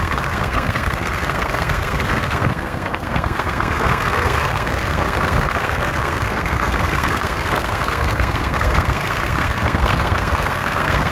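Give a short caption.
Steady wind rush over the microphone and road noise from an electric motorcycle being ridden at speed in its high power mode.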